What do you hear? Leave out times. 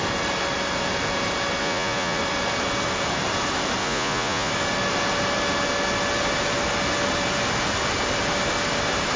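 Go Discover FPV model plane's electric motor and propeller, heard from the onboard camera, running at a steady cruise throttle. It makes a steady whine with overtones over a constant hiss of air rushing past the airframe.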